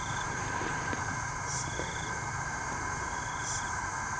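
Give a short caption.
Steady night insect chorus.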